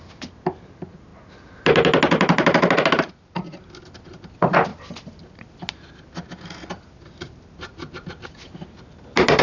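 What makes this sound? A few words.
chisel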